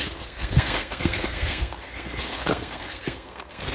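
Footsteps along a narrow earth path through a bean field, with legs brushing and rustling through the dew-wet bean plants on either side.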